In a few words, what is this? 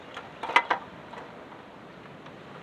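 gas stove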